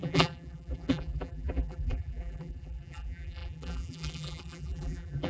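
Pencil drawing a line along a clear plastic ruler on a notebook page, with light scratching and scattered small clicks and taps as the ruler and set square shift on the paper, a little louder just before the end.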